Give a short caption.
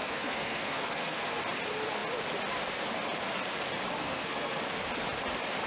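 Boiling hot spring churning and splashing, a steady rushing, bubbling noise.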